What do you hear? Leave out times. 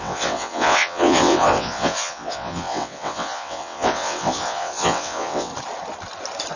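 Handling noise on a body-worn camera microphone: clothing and gear rub and knock against it.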